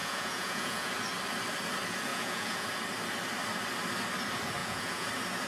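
Gas blowtorch flame hissing steadily, then cut off abruptly near the end.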